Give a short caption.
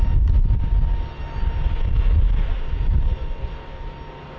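Airbus A330-300 airliner on pushback: a steady high whine over a low rumble that swells and fades.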